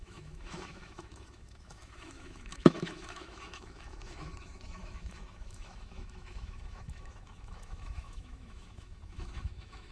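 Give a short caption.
Small sickle scraping and digging into damp sand at crab burrows, with loose sand pattering and three sharp knocks of the blade.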